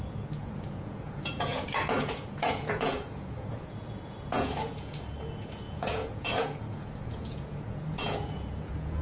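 A flat metal spatula stirring cashew nuts frying in oil and ghee in a non-stick kadai, scraping and knocking against the pan in irregular strokes.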